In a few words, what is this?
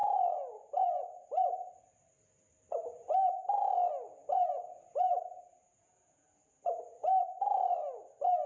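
dove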